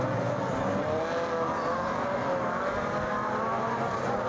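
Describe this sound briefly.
Several banger-racing saloon cars' engines revving hard together with tyre noise, the pitch of the engines wavering up and down as the cars race and spin their wheels.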